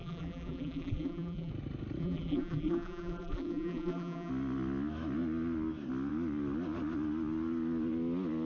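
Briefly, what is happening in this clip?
Dirt bike engine being ridden hard, its pitch rising and falling over and over as the rider opens and closes the throttle and shifts along the track.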